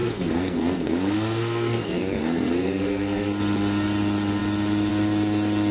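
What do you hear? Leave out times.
RC aerobatic model plane's engine and propeller running on the ground.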